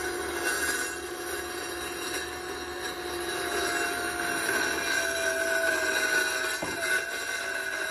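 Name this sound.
circular saw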